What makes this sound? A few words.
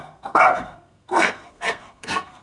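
dog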